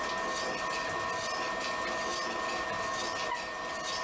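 A slow-speed pillar drill driving a fly cutter into an ironwood bearing block. The motor gives a steady whine, and the cutting noise pulses about twice a second as the cutter bites the wood. There are a couple of sharp clicks near the end.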